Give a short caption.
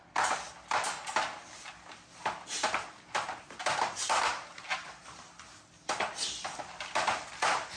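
American bully puppies scuffling on a tiled floor beside a wire dog crate.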